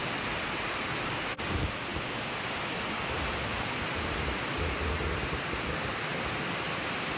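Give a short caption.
Steady rushing of a 25-metre waterfall, with a few low bumps of wind on the microphone.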